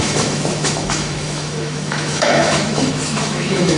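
Uncapping knife scraping the wax cappings off a honey frame in short, faint rasping strokes, with one sharp knock about two and a half seconds in.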